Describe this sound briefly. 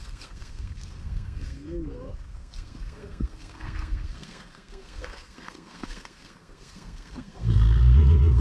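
Low rumble of movement and wind on a camera carried on horseback, with short scattered calls of a person's voice.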